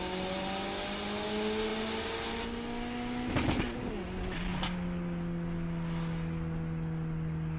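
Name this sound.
car engine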